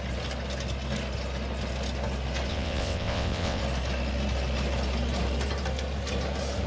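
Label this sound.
tractor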